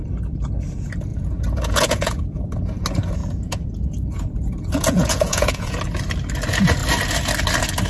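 A man biting and chewing breaded Burger King Fiery Buffalo chicken nuggets, close to the microphone: a burst of short sharp bite sounds about two seconds in and a longer stretch of chewing from about five seconds in.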